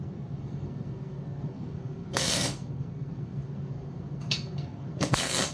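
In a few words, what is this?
welder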